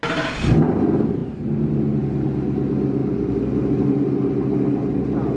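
Ford Mustang engine starting about half a second in with a brief loud burst, then settling into a steady idle.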